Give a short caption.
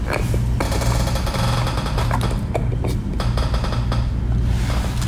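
Light handling sounds.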